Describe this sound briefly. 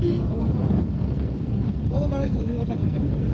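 Steady low road and engine noise of a car driving, heard from inside the cabin.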